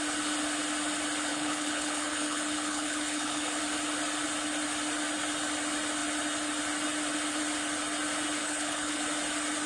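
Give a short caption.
6 kW air-cooled CNC router spindle running steadily as its carving bit cuts a wooden workpiece turning on the rotary axis: a steady tone over an even hiss.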